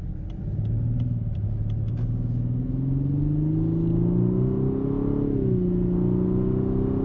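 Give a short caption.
A Lexus LS 500's 3.5-litre twin-turbo V6, heard from inside the cabin, pulling away under acceleration.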